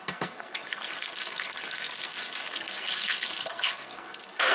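Water trickling and dripping off the rim of a steel plate piled with freshly washed sole fish, a steady patter of drops. Two sharp clicks come just after the start, and a brief, louder gush of water comes near the end.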